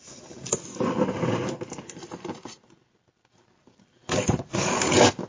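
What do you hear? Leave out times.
Cardboard box of a dollhouse kit being opened by hand: the lid rubbing and scraping against the box as it is worked loose.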